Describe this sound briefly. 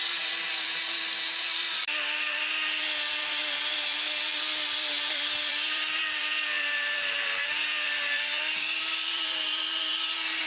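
Handheld electric power tools cutting and sanding a block of red wood, their motors whining steadily.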